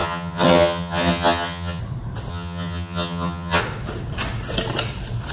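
Cardboard packaging being handled: scattered taps, knocks and rustles of cardboard flaps and inserts, the loudest a sharp knock about half a second in.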